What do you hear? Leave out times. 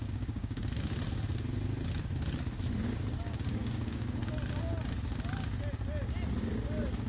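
ATV engines running steadily as quad bikes crawl along a muddy trail.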